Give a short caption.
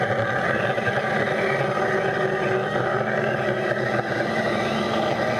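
Underwater pneumatic cold-cutting tool, an A-0301 air-driven 5 mm cutting disc, running as it cuts a beam, with a loud steady whine.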